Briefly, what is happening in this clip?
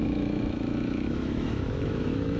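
KTM dirt bike engine under way, its pitch rising and falling continuously as the throttle is worked.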